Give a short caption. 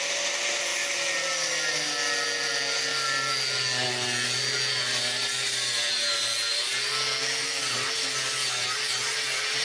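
Angle grinder cutting through a plastic panel with a metal plate embedded in it: the motor runs at a steady high speed, its note wavering as it bites.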